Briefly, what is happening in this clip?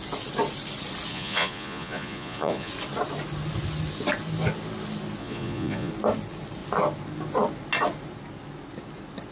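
Tomatoes and green chillies sizzling in hot oil in an aluminium karahi, stirred with a steel ladle that scrapes and clinks against the pan again and again.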